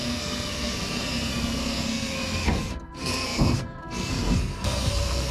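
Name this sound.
drill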